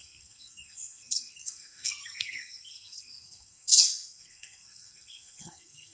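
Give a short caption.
Birds chirping and calling on and off over a steady high-pitched hiss, broken by a few sharp clicks.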